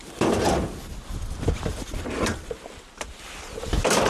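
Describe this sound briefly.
Scrap items being shifted and loaded, with scraping and clattering and a few sharp knocks.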